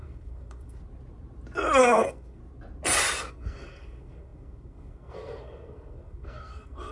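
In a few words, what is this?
breathing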